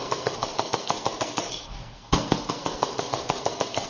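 Airsoft pistol firing fast, about eight shots a second, in two long strings with a brief pause about two seconds in.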